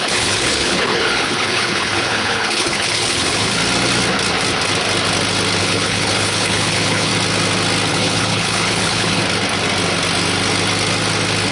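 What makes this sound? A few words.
aircraft engine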